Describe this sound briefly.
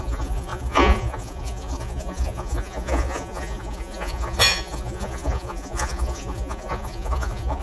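Chicken curry simmering in a nonstick pan, a faint steady bubbling.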